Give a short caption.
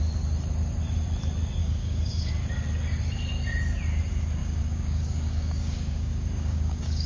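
Outdoor daytime ambience: a steady high-pitched insect drone with short, scattered bird chirps, over a constant low rumble.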